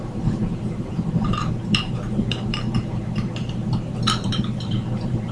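A steady low hum, with an irregular scatter of light clicks and clinks from about one to four and a half seconds in.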